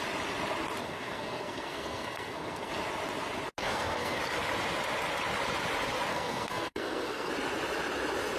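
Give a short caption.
A shallow river running over rocks: a steady rushing of water, with a few faint clicks and taps over it.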